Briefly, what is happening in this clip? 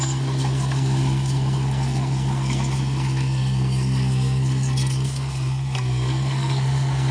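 Small crawler bulldozer's diesel engine running steadily as it pushes earth.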